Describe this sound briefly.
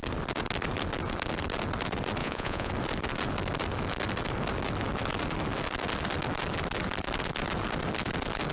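A 2007 Yamaha Vixion's 150 cc single-cylinder engine running steadily under way as the bike picks up speed, mixed with heavy wind rush on the microphone.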